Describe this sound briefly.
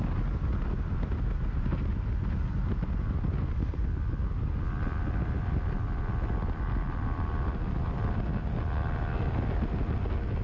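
Heavy wind buffeting on the microphone of a motorcycle at riding speed.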